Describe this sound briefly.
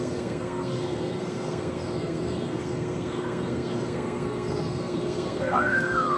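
Steady hum of a large indoor arena with faint, repeated bird chirps.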